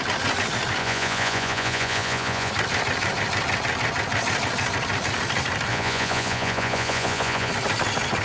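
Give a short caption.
A large woodworking machine running steadily, with a rapid pulsing rattle that holds for the whole stretch.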